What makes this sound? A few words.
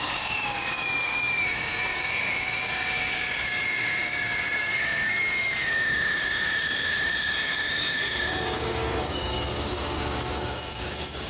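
circular saw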